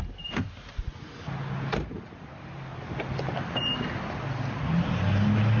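Inside a car as it pulls in to park: a few sharp clicks in the first two seconds, then the steady low hum of the running car, growing louder near the end.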